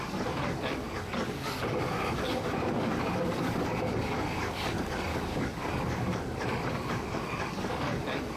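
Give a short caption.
Steam hissing from a Darjeeling Himalayan Railway B-class narrow-gauge steam locomotive as it works with its train.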